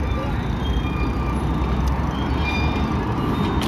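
Bicycle rolling over city pavement with a steady low rumble of tyres, wind and traffic. Near the end comes a sharp bang as the bike drops hard off a curb, followed by a brief high rising and falling sound.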